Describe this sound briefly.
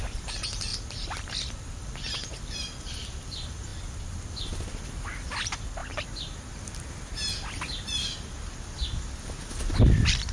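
European starlings and house sparrows feeding on the ground, giving scattered short chirps and whistles, with wings flapping as birds fly in and land.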